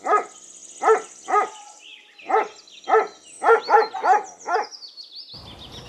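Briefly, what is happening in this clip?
A dog barking in a quick run of about a dozen short barks, with high bird chirps in the background.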